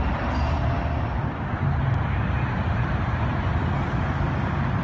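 Steady low rumble of a light rail train and road traffic beside the tracks, with a low hum setting in about two seconds in.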